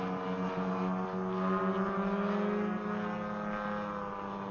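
Propeller engines of two radio-controlled aerobatic model airplanes running as they fly together, a steady engine note that rises a little in pitch and grows louder toward the middle, then eases off near the end.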